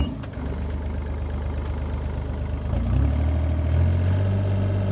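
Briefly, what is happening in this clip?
Takeuchi TB28FR mini excavator's diesel engine starting.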